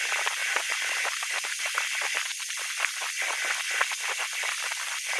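A steady hiss with dense, irregular faint crackles.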